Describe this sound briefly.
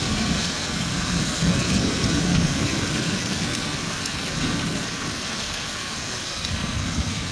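Steady rain with thunder.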